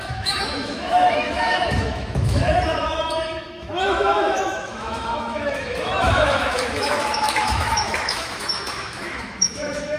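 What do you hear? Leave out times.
A basketball bouncing and thudding on an indoor court hardwood-style sports floor during play, with many short knocks and echo from the large hall; players' voices call out over it.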